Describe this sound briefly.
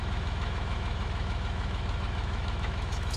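Massey Ferguson tractor engine idling steadily, with a few short clicks over the top.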